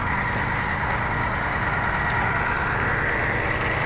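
Truck-mounted borewell drilling rig running: a steady low engine throb with a faint, high, steady whine over it.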